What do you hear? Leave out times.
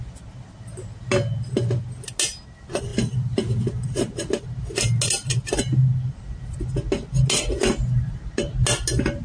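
Fingernails clicking, tapping and scraping on a metal dish as head lice are dropped and pressed onto it: irregular sharp clicks, a few of them much louder, over a low steady hum.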